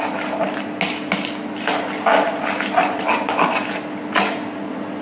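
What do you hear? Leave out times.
A hand beating thin jalebi batter in a plastic bowl: irregular wet slaps and knocks against the bowl, about eight of them, over a steady low hum.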